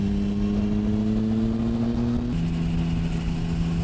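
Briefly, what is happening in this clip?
Triumph Speed Triple's three-cylinder engine pulling steadily at speed, its pitch rising slowly.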